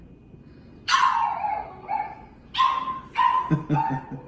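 Dogs yelping and whining: about five short, high calls starting about a second in, some falling in pitch.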